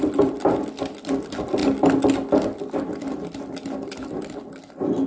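Wire whisk beating homemade mayonnaise (egg yolk, mustard and oil) in a glass bowl: rapid, rhythmic clicking and scraping of the wires against the glass. It stops near the end.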